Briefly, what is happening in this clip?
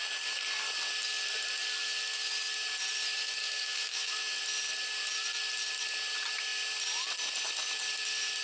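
MIG welder arc crackling steadily as it welds a joint on a mild steel exhaust pipe.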